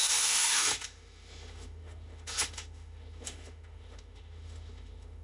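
Power ratchet running for about a second as it winds a bolt in, then stopping. After that only a faint low hum and a few light clicks.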